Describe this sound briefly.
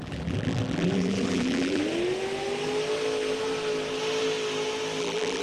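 Mini rod pulling tractor's engine running at idle.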